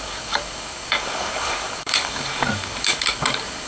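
A milling vise being tightened with a click-type torque wrench: about six short, sharp clicks at uneven intervals, the strongest about two seconds in, then a quick cluster of three.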